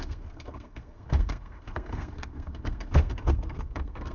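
Clicks, knocks and rattling of a Pioneer double-DIN touchscreen radio and its wiring as it is pushed into a tight dash opening. A few heavier thumps come about one and a half seconds in and around three seconds in.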